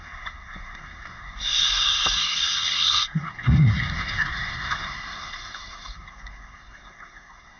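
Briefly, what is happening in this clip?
Scuba diver breathing underwater through a regulator: a slow hiss on each inhale.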